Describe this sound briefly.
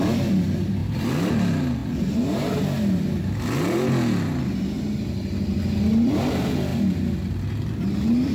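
Gasser hot rod's 396 big-block V8 idling and being blipped over and over.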